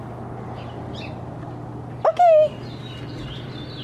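Small birds chirping faintly over a steady low hum. About two seconds in comes one short, loud, high-pitched vocal call that sweeps sharply up and then holds.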